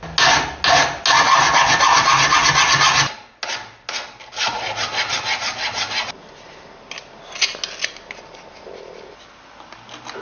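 Flat hand file rasping across a copper handle blank clamped in a steel vise. It goes in quick rough strokes: a run of about three seconds, two single strokes, then a second shorter run. After that there are only a few light clicks.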